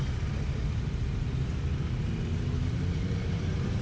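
Royal Enfield Interceptor 650 parallel-twin engine running steadily while riding along, heard from the rider's seat as a constant low rumble mixed with road noise.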